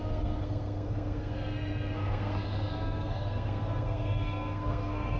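Electric motor and pusher propeller of an FX-61 Phantom flying wing in flight, picked up by its onboard camera: a steady whine of several high tones over a rush of air, the pitch shifting slightly partway through.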